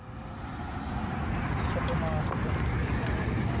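Steady rumbling road and wind noise of travelling along a road, fading up over the first second after a break in the sound, with a few faint clicks.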